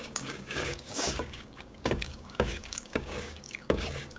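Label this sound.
wooden spoon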